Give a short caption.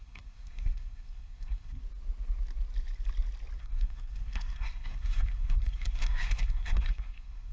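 Wind rumbling on the camera's microphone, with water splashing and scattered knocks of fishing gear against a plastic kayak as a hooked fish is lifted from the water.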